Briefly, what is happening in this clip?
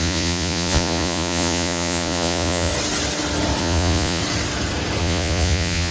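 Single-shaft shredder and crusher running under load, shredding pipes fed into its hopper: a steady machine hum with irregular, rougher crunching stretches as material is chewed up.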